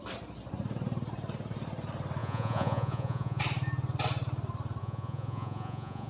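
A small engine running with a low, steady, fast-pulsing rumble that starts just under a second in, with two sharp clicks a little past halfway.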